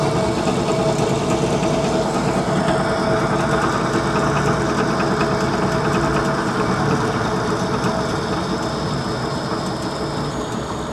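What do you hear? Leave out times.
Metal lathe running at a steady speed, its motor and gearing turning the chuck while a dial indicator checks the chuck for runout.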